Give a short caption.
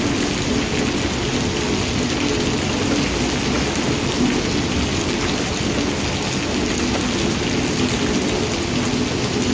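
Steady heavy rain falling on leafy vines, an even hiss dotted with the fine ticks of individual drops.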